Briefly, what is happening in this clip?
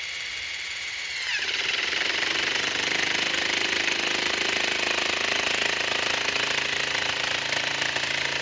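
DeWalt DCF870 hydraulic (oil-pulse) impact driver on speed 1 driving a long screw into a log.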